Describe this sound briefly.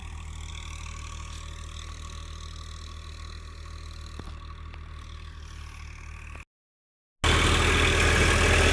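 Massey Ferguson tractor's diesel engine running steadily under load, pulling a plough through the soil.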